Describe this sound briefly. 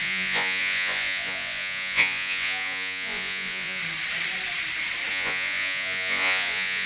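Chopped vegetables frying in a metal kadhai with a steady sizzle.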